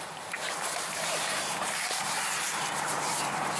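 Waxed canvas bucksaw case being handled: a few light clicks in the first second, then a steady scratchy rustle of the stiff cloth.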